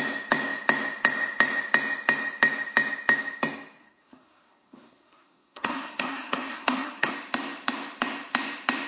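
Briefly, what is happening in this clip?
Hand hammer striking hot steel on the horn of an anvil, bending the bar round into a ring.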